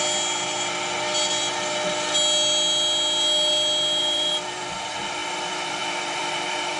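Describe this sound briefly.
CNC router spindle cutting into a pine board.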